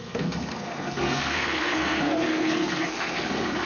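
A toilet flushed by its side lever: a couple of clicks as the lever is worked, then about a second in a loud, steady rush of water through the bowl.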